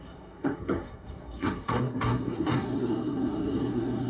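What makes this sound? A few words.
potter's wheel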